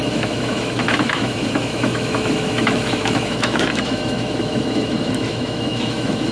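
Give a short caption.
Electric potter's wheel running with a steady motor hum while a loop trimming tool scrapes clay from the foot of an upside-down bowl held in a pad grip, with scattered sharp clicks and scrapes.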